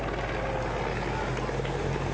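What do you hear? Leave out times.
Steady motor drone from the race's accompanying vehicles, with a low, level hum throughout.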